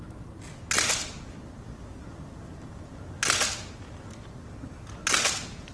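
Still cameras' shutters firing three times, each a short sharp burst, about two seconds apart, as a posed photograph is taken.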